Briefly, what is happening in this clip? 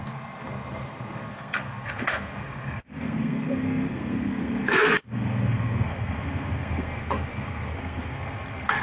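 A metal spoon clinking and scraping against a cooking pot as boiled rice is spread in a layer. The clinks are scattered.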